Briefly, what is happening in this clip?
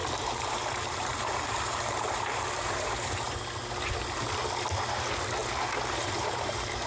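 Water filling a top-load washing machine drum, with a hand swishing through the soapy water and many small splashes.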